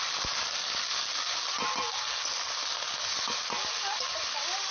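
Shredded cabbage and potato pieces sizzling in hot oil in an aluminium karahi while a metal spatula stirs them. There are a handful of sharp clinks as the spatula knocks against the pan, two of them close together about two seconds in.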